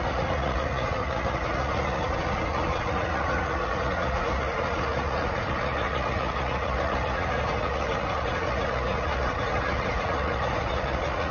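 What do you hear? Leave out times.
Mercury Pro Max 300X outboard, a 2003 two-stroke V6, cold-started without choke.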